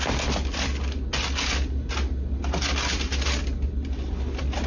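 Rustling and scraping handling noises as a pair of sneakers is handled, coming in four or five short bursts over a steady low hum.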